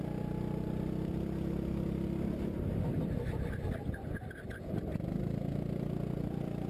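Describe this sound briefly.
Go-kart engine heard close up from on board, revving up along the straights and dropping off for the corners several times over.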